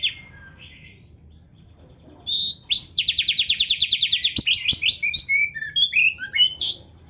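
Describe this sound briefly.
Oriental magpie-robin singing: loud, varied phrases of whistles and chatter broken by short pauses, with several fast rattling trills.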